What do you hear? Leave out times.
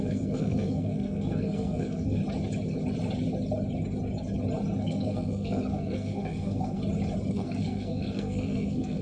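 Bosch washing machine running: a steady low hum with water sounds.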